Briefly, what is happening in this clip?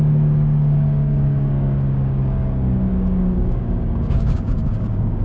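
Subaru BRZ's 2.0-litre flat-four with a Borla axle-back exhaust, heard from inside the cabin after a downshift.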